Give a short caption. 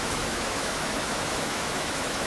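Steady rain falling.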